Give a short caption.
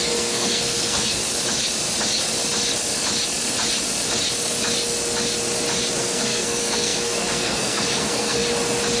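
Komori Lithrone 40 six-colour sheetfed offset press running: a steady loud hiss of air over a constant hum, with a faint, even, rapid beat.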